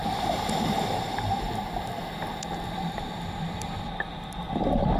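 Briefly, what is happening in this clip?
Underwater sound of a scuba diver breathing through a regulator.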